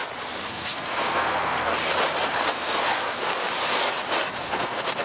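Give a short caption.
Tent fabric and a sleeping pad rustling as a person crawls into a one-person tent and lies down, over steady wind noise on the microphone.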